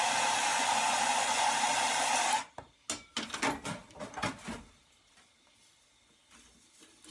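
Handheld gas torch running with a steady rushing hiss for about two and a half seconds as it heats a wire branding iron to a glow, then cut off suddenly. A quick run of sharp metal clatters and knocks follows as tools are handled and set down.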